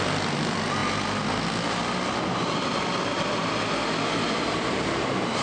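Several racing go-kart engines running together as the karts lap the track, a steady, loud engine noise.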